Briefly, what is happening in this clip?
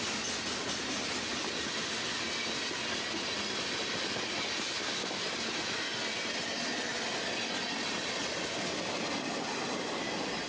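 Freight train cars rolling past at steady speed, a continuous rumble with a rapid patter of wheel clicks over the rails.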